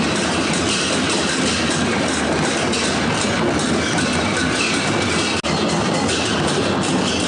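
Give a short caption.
Many Newar dhimay barrel drums beaten together by a marching group, a loud, dense and unbroken clatter of strikes.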